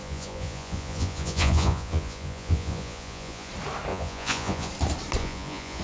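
A Shetland Sheepdog scuffling on a laminate floor as it pounces on a flat mop being pushed along: irregular scrapes and clicks of paws and mop head, the busiest scuffle about two seconds in and a few sharp clicks near the end.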